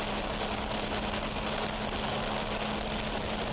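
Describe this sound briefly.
Gas turbine engine of a Sanger catamaran race boat running under way: a loud, steady rush with a thin high whine throughout.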